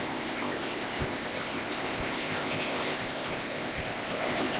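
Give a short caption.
Typhoon downpour driven by strong wind: a steady, dense hiss of heavy rain.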